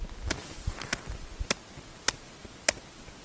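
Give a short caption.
Avalanche compression test.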